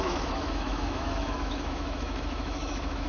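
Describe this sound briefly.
Heavy diesel truck engine running steadily with a constant low hum and no revving, as the tow truck holds a stuck semitrailer rig on a taut tow cable in snow.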